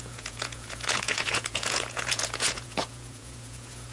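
A thin clear plastic bag crinkling as a fingerboard deck is worked out of it. The crinkling is busiest from about a second in to nearly three seconds, with one last crackle just after.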